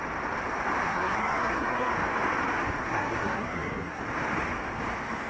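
Steady wind rush on an on-board camera's microphone, with low road and traffic noise beneath.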